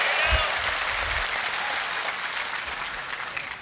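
Large audience applauding, the clapping slowly dying away near the end.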